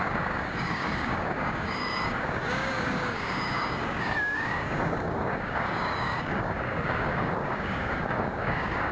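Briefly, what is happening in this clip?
Onboard sound of a Zaggi flying wing in flight: steady wind rush over the model, with a high whine from its 3000Kv inrunner electric motor and propeller that dips and rises in pitch now and then.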